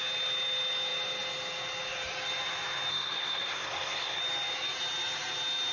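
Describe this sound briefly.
Bed Head Blow Out Freak hot-air volume brush running with a steady whine and rush of air.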